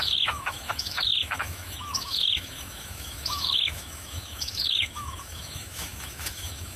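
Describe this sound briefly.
Birds calling at a nest.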